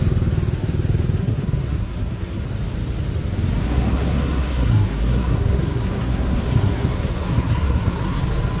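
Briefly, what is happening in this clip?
Motorbike riding through city traffic: its engine and road noise make a steady low rumble.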